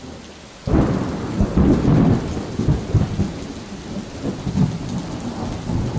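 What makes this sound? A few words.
thunderstorm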